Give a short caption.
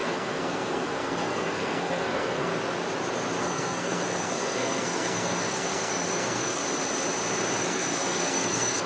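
Hwacheon Hi-TECH 230BXL CNC lathe cutting carbon steel in three passes. First comes a steady, noisy cutting sound.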